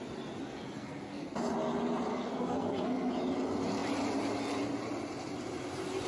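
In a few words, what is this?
race cars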